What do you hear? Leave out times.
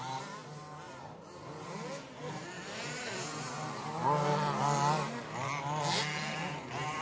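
Radio-controlled racing buggies running on a dirt track, their motors whining in pitches that keep rising and falling with the throttle as several cars pass and overlap.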